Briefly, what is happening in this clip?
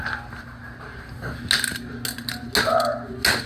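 A plastic wireless computer mouse struck hard again and again, with five sharp cracking blows at uneven spacing as its shell breaks apart.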